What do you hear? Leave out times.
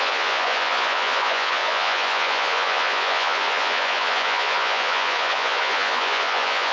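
Small forest stream running over rocks and a little waterfall: a steady, even rush of water that does not change.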